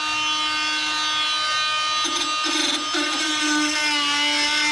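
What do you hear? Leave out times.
Rockwell Sonicrafter oscillating multi-tool running with a wood-and-metal blade, scraping Bondo and paint off a steel car body panel: a steady, high-pitched buzz whose pitch wavers and dips as the blade bites.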